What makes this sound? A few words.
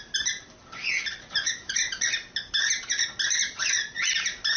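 cockatiel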